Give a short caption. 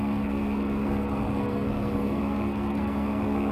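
Steady road and engine noise of a moving car, heard from inside the cabin, with a constant low drone under an even hiss.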